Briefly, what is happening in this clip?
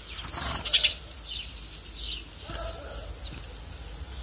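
Small garden birds chirping: short, high calls scattered throughout.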